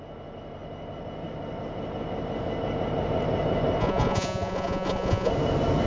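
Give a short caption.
GB Railfreight Class 66 diesel-electric locomotive's EMD two-stroke V12 engine running and slowly rising in pitch as it starts away with a heavy freight train.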